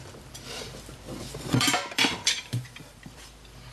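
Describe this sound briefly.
Steel tire levers clinking, knocking and scraping against a motorcycle's spoked wheel rim as the bead of a new rear tire is levered on. The knocks come irregularly, several sharp ones close together at times.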